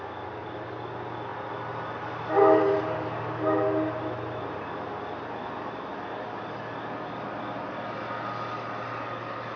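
A distant horn sounds two blasts, about two and three seconds in, each a rich chord of several tones. Under it runs a steady rumble and a constant high insect trill.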